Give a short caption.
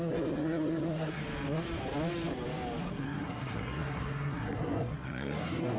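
KTM 250 SX two-stroke motocross engine being ridden hard, its pitch climbing and falling again and again as the throttle is opened, closed and the gears are shifted.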